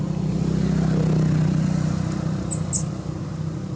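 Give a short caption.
A motor vehicle driving past.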